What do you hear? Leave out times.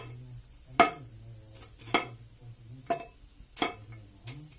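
A metal utensil clinking against a clay plate.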